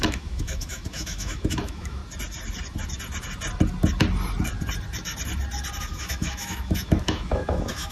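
Pencil writing on drawing paper: faint, irregular scratching strokes as letters are written.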